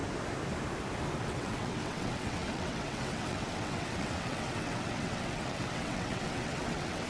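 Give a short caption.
Chagrin Falls, a waterfall in heavy high-water flow, pouring into the churning river below; a steady rush of falling and rushing water.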